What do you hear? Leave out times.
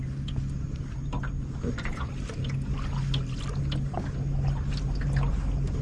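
Small boat motor running with a steady, even hum, with scattered light clicks and ticks over it.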